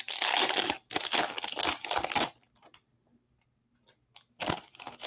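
A Donruss football trading-card pack's wrapper being torn open and crinkled, in a run of noisy rips over the first two and a half seconds. A few brief rustles follow near the end.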